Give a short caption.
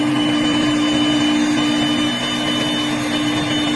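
Camel CA1530 CNC wood lathe turning a wooden cue blank: a steady motor hum with a high whine over the hiss of the cutter shaving the spinning wood.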